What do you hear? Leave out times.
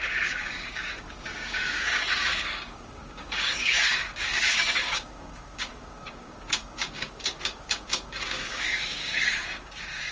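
Small metal clicks and scraping as a steel washer is handled onto an M6 T-bolt and the bolt is slid in a T-slot track. Scattered ticks.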